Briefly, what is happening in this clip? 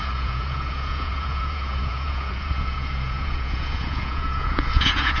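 Yamaha 75 outboard motor running steadily as the panga moves under way.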